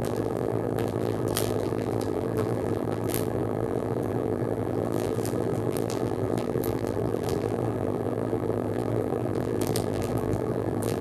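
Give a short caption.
Light, scattered clicks and crinkles of a silicone basting brush dabbing sauce onto roast chicken in a crumpled aluminium-foil lining, over a steady mechanical hum.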